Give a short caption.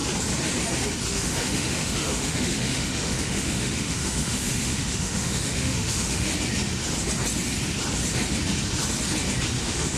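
Goods train of covered box wagons passing close by.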